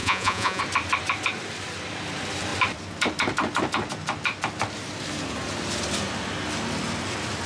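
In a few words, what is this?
knife chopping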